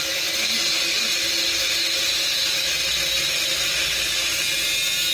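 Handheld power tool running steadily against a reinforced-concrete pillar being demolished, a continuous high hissing whine with no separate strikes.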